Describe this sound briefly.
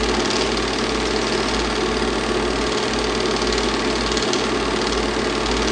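Super 8 film projector running: a steady mechanical whirr and clatter of the film transport.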